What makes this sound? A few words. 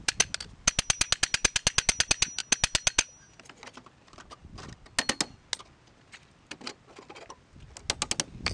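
hand tools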